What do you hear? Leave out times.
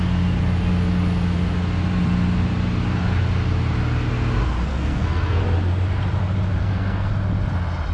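Heavy diesel engines of earthmoving machines, an articulated dump truck and crawler dozers, running loudly and steadily, with the engine note rising and dipping as they work and drive across the site.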